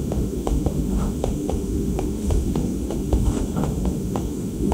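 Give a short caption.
Stylus tip tapping and ticking on a tablet's glass screen while notes are handwritten.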